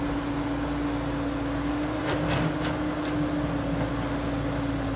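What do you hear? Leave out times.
Caterpillar tracked excavator's diesel engine running steadily under load while it digs, with a steady drone.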